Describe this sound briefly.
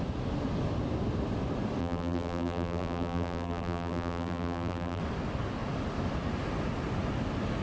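Sea surf breaking on a sandy beach: a continuous, steady rush of rough waves, with wind rumbling on the microphone.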